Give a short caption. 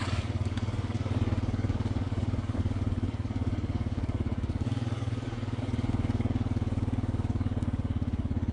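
A motor vehicle's engine running steadily at low speed, a continuous low drone.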